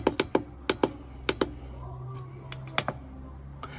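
Button clicks on a diesel parking heater's LCD control panel: a quick run of presses in the first second and a half, then a couple more around three seconds in.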